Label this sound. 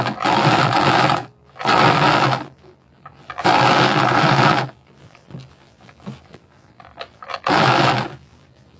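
sewing machine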